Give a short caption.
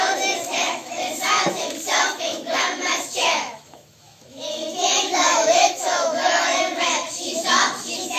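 A group of young children singing together in unison.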